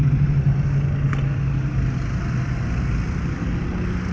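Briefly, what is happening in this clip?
Drone's propellers humming on its own microphone.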